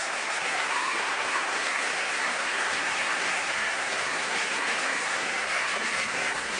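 Crowd applauding steadily, a dense continuous patter of many hands clapping.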